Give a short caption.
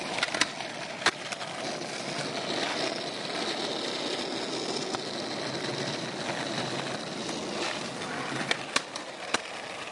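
Skateboard wheels rolling over rough asphalt, with a few sharp wooden clacks of the board popping and landing.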